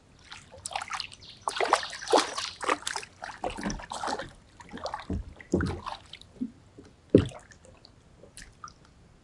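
Water splashing and sloshing in irregular bursts as a hooked smallmouth bass thrashes at the surface while it is being landed. A single sharp thump comes about three quarters of the way through.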